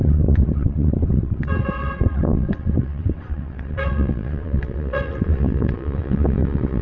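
A vehicle horn beeping four short times over several seconds, the first beep the longest, over a steady low street rumble.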